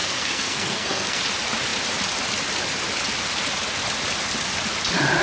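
Thin waterfall spilling down a rock face and splashing into a pool: a steady hiss of falling water with a rain-like patter of drops.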